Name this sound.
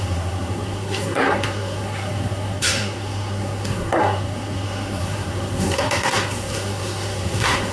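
darts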